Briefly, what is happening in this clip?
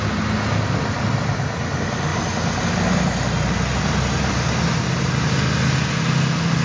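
Diesel engine of a semi-truck pulling a trailer, running steadily as it drives slowly past.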